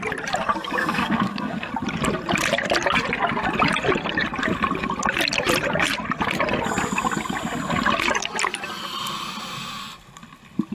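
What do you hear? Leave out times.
Scuba regulator breathing heard underwater.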